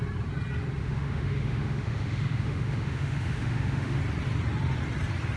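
A steady low rumble of outdoor background noise, with a few faint high chirps near the start.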